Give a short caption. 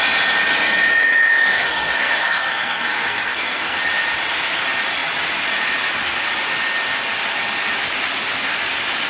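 HO scale model freight train of covered hopper cars rolling along the layout track: a steady hiss of wheels on rail with a thin high whine.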